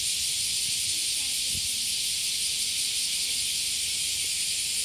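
Cicadas singing in a steady, high-pitched drone that carries on without a break. A brief low knock comes a little under two seconds in.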